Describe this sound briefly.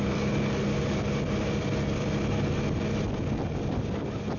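Motorboat engine running steadily at speed, with wind noise on the microphone.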